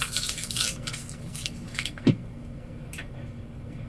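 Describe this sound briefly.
A pointed tool worked in wet resin inside a plastic trinket-tray mold by a gloved hand: scattered light clicks, scrapes and rustles.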